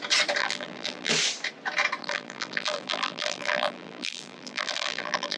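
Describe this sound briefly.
Hand ratchet wrench clicking in quick irregular runs, with metal clinks, as the bolts holding the recoil starter housing on a Tillotson 212 engine are backed out by hand.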